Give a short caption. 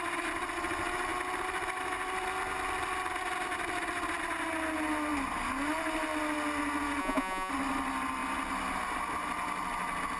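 Racing motorcycle engine heard from an onboard camera, running hard at high revs under a steady rush of wind; its pitch rises and falls slowly with the throttle through the turns and straight.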